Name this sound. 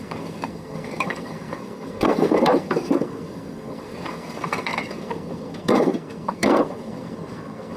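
knocking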